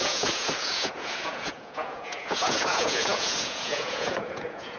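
Tractor cab's roof sun blind being pulled along its rails, a rubbing, hissing slide in two pulls, the second starting about two and a half seconds in, then a sharp click a little after four seconds.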